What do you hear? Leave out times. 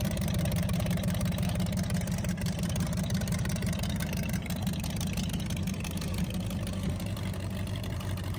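Fiat 312R tractor's engine running steadily through short open straight-pipe exhaust stacks, a fast, even rumble of firing pulses that holds at one speed.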